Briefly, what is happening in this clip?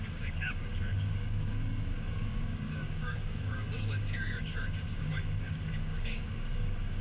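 Steady low rumble of a car's engine and tyres heard from inside the cabin while driving on a paved road.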